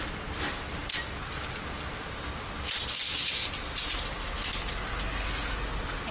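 A hand tool at work on a length of plastic pipe: scattered sharp clicks and light rattles, with a denser cluster of them about three seconds in.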